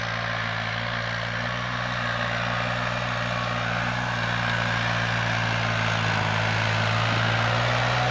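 New Holland 3600-2 tractor's diesel engine running steadily as it works a tilled field, getting gradually louder as it comes closer.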